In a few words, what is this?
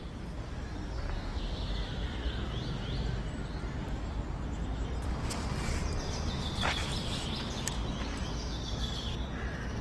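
birds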